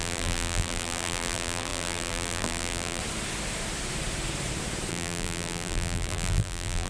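Strong wind buffeting the microphone: a steady rushing hiss with low rumbling gusts, a heavier gust about five and a half seconds in.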